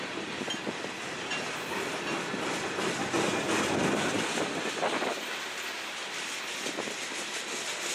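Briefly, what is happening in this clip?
Freight cars of a passing train rolling by at close range: steel wheels clacking over rail joints over a steady rumble, with scattered sharp knocks.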